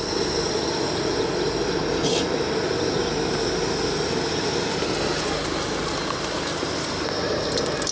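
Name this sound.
pouring liquid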